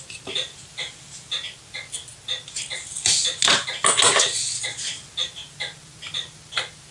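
Tissot pocket watch movement ticking: quick, even ticks of the running balance and escapement. About three and a half seconds in, a louder clatter of tool handling covers the ticking for about a second.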